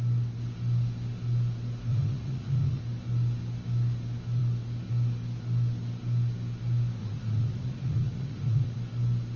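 SMC DC42 42-inch ceiling fan running, its motor giving off a lot of hum, a low tone that swells and fades about twice a second. Pretty noisy, which the owner finds typical of 1990s SMC fans.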